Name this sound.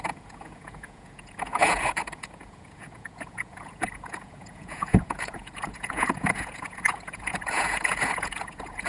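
boat hull water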